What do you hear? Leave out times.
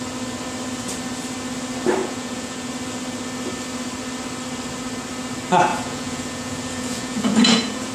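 A steady electrical hum, with about five sharp metallic knocks as a steel belt pulley and small parts are handled and set down on a diamond-plate steel table.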